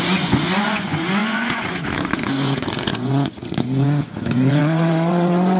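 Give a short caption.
Rally car engine revving hard, its pitch climbing and dropping again and again as it shifts gears.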